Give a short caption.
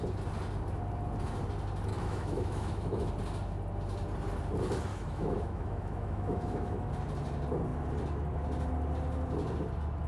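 Scania L94UB bus engine running under way, with a loud whine from its ZF automatic gearbox that shifts in pitch, and steady rattling.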